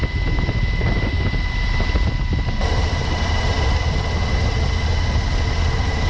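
Loud, steady aircraft engine roar with a thin steady whine above it; the sound shifts abruptly in tone about three seconds in.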